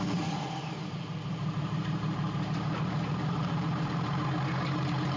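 A 2007 Ford Mustang's 4.0-litre V6, fitted with shorty headers and a single exhaust without mufflers, idling steadily just after starting. It is heard from under the car, and its loudness dips slightly about half a second in before holding level.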